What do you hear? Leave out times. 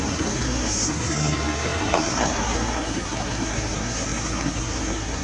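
Vehicle engine idling steadily, heard from inside the vehicle as a low, even hum, with a few faint clicks.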